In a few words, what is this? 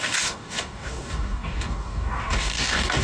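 book pages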